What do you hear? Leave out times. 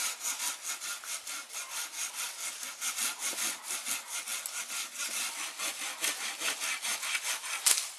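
Wood being cut with a hand saw.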